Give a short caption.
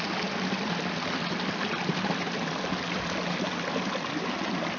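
Shallow rocky creek running over stones in small riffles and cascades.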